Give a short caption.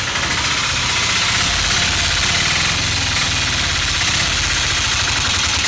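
Hand-cranked auto rickshaw engine idling loud and steady.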